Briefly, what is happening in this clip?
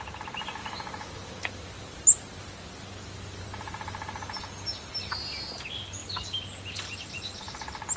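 Wild birds calling in the woods: many short, sharp chirps and whistles, the loudest standing out now and then.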